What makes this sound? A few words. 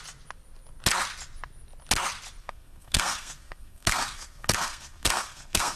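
pistol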